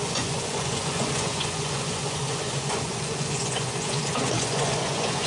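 Food sizzling as it fries in oil in a pan, a steady crackling hiss, with a few light clicks of a plastic slotted spoon against the pan as the pieces are stirred and turned.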